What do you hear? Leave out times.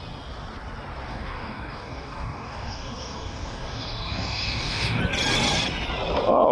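Losi LST 3XLE brushless electric RC monster truck driving on grass: the motor and drivetrain whine in several bursts that rise and fall in pitch as it accelerates and lets off.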